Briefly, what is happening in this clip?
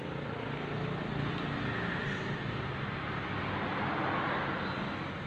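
Suzuki Satria FU 150's single-cylinder engine running steadily, freshly rebuilt and sounding smooth.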